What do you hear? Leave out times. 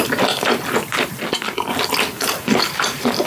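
Close-miked chewing of a mouthful of steamed seafood.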